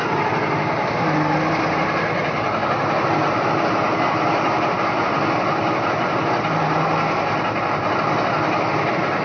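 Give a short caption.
Engine-driven rice paddy thresher running steadily.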